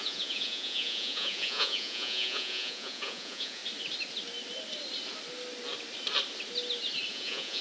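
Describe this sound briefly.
Birds singing and chirping over one another in many short high calls and trills. Now and then a lower call comes in runs of short repeated notes.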